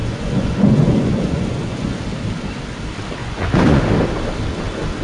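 Tornado winds roaring on a security camera's microphone as debris flies past, with a louder surge about a second in and another, sharper one near four seconds.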